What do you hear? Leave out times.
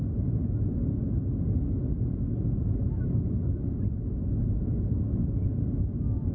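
Steady low rumble inside the cabin of a Boeing 737-700 on its takeoff roll, its CFM56-7B turbofans at takeoff power and the wheels running on the runway, carrying on as the airliner lifts off.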